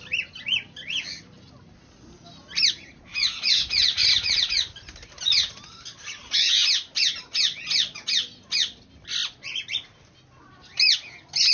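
Small cage birds chirping and squawking: runs of short, high, arched notes in quick succession, broken by gaps of about a second.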